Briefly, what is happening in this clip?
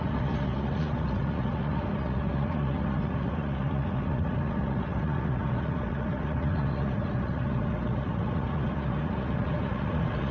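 Car engine idling steadily, heard from inside the stationary car's cabin.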